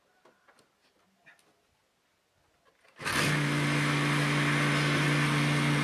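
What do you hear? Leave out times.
A few faint clicks.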